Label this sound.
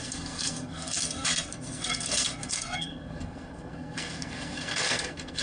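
parchment paper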